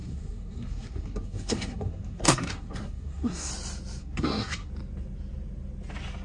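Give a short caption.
Scattered knocks, clatters and rustles of a young caracal playing in and around a plastic litter box.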